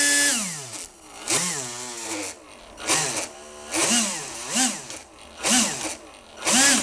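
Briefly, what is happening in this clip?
Hand-built RC airboat's shrouded fan unit running on the bench.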